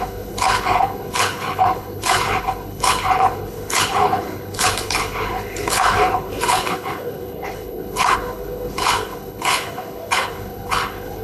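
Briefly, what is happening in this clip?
Kitchen knife chopping celery leaves and spring onion on a wooden cutting board.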